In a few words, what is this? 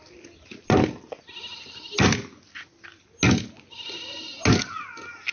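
shovel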